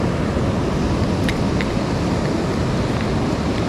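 Steady wind rumble on the microphone over the wash of ocean surf, with two faint clicks about one and a half seconds in.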